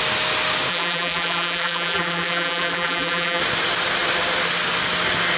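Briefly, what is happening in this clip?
Electric angle grinder running steadily, its abrasive disc grinding a small metal part.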